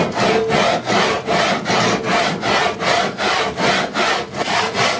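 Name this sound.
handsaw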